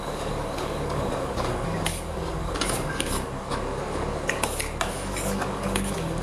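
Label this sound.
cutlery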